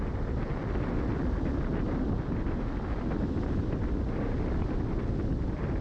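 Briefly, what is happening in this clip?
Wind buffeting the microphone on a cruise ship at sea: a steady low rush with small gusts.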